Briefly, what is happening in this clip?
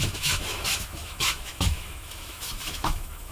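Outdoor ambience with a steady high-pitched insect drone over a low rumble.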